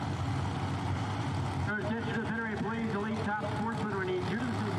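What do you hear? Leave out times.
Two Pro Outlaw 632 drag cars' big-block V8 engines holding at the starting line with a steady low drone.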